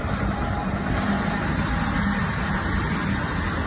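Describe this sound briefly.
Steady background noise of city road traffic.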